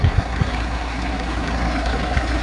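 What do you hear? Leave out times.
VW T5 Transporter engine idling steadily.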